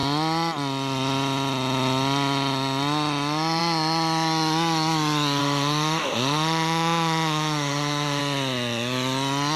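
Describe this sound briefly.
Maestro 6500L two-stroke chainsaw cutting into a thick acacia trunk under load.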